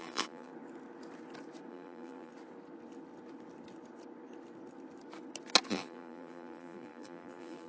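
A few faint clicks and taps of a small screwdriver and metal parts on a brass HO model locomotive chassis as the pilot is fitted, the loudest pair about five and a half seconds in, over a steady low hum.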